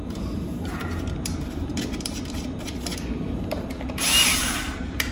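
Cordless drill/driver run in one short burst about three and a half seconds in, its motor whine rising and falling, with faint handling clicks before it.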